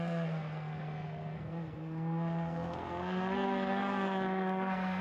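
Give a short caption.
Rally car engines running hard on a gravel stage, the engine pitch rising and falling as the cars accelerate and change gear.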